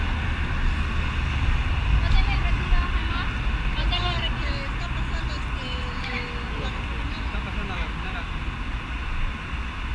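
Steady low rumble of street traffic, with faint voices of people talking nearby.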